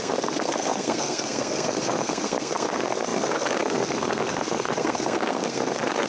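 Wind rushing over a moving microphone: a loud, steady roar with frequent crackling buffets.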